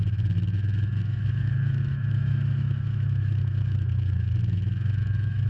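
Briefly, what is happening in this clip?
Snowmobile engine running at speed along a trail.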